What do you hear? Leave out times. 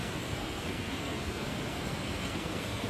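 Steady, loud rush of a waterfall and whitewater creek tumbling over rocks.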